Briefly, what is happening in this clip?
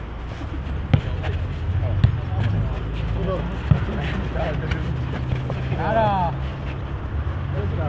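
A nohejbal ball being kicked and headed by players and bouncing on a clay court: sharp thuds come at irregular intervals through a rally. Players' voices are faint, and there is a low steady hum for about the first two-thirds.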